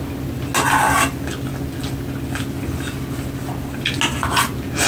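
Spoon scraping and tapping against a metal bowl as rice is stirred and mixed: a short scrape about a second in, a few light taps around four seconds, and another scrape near the end, all faint.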